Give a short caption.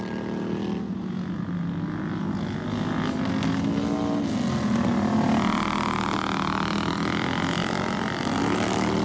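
Several racing lawn mowers' small engines running hard together, their pitches repeatedly rising and falling as they accelerate, lift off and pass by.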